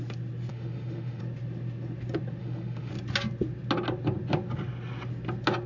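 A steady low hum, with scattered light clicks and knocks of metal being handled as a faucet's mounting nut and fittings are worked on beneath a stainless sink.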